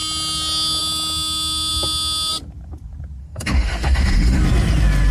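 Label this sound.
car engine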